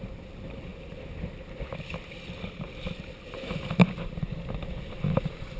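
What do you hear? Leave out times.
Sailing yacht's hull moving through choppy water: a steady rush of water along the hull, broken by several sharp thumps.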